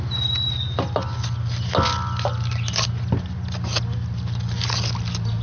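Cleaver blades cutting and scraping the dry skins off whole onions: scattered crisp crunches and clicks, with one sharper knock about one and a half seconds in that rings briefly, like metal touching metal. A low steady hum runs underneath.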